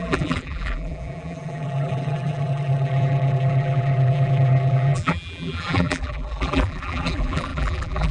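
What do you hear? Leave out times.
A competition robot heard from a camera mounted on it.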